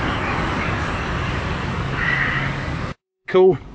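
Renault Captur's electric power-folding door mirror motor running as the mirror swings back out, over a steady hum inside the car. The sound cuts off abruptly near the end, and a short spoken word follows.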